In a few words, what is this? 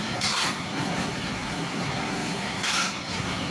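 spatula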